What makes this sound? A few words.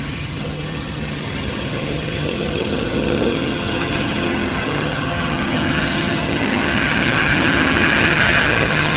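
dirt bike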